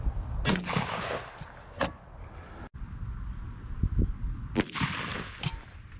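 12-gauge Remington 870 pump shotgun firing slugs at a pumpkin: two loud blasts about four seconds apart, each with a ringing tail and a shorter sharp crack about a second after it.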